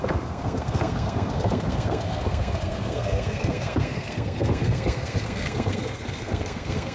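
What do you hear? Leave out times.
Passenger train running out of a station, heard from a coach doorway: a steady low rumble from the wheels, with scattered sharp knocks as they cross rail joints and points.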